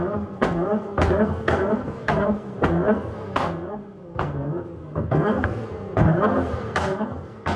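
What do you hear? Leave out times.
Nissan GT-R's twin-turbo V6 being revved again and again through a catless valved aftermarket exhaust, with frequent sharp pops and bangs from the exhaust between the revs: unburnt fuel igniting in the exhaust, the afterfire that shoots flames.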